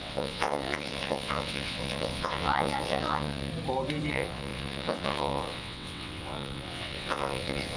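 Chopped garlic, chillies and vegetables sizzling as they fry in a hot wok, stirred with a metal ladle that scrapes and clicks sharply against the wok again and again.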